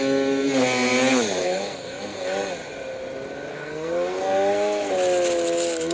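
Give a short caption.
Turbocharged Arctic Cat M8 snowmobile's two-stroke engine revving hard.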